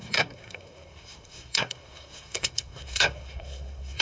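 A hand tool clinking and clicking against metal engine parts while loosening the EGR valve: about half a dozen sharp metallic clicks at uneven intervals, two of them in quick succession.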